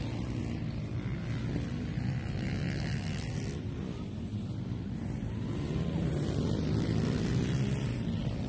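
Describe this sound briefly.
Dirt bike engines running on a motocross track.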